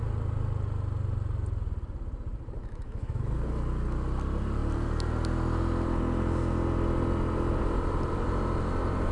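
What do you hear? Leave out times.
Motor scooter engine running under way, with road and wind noise.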